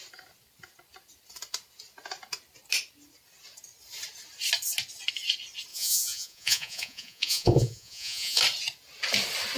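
Plastic security camera and its cable handled on a table: small clicks and scratchy rustles, a sharper click about two and a half seconds in, and a low thump a little past halfway as the camera is set down, followed by another click and more rustling.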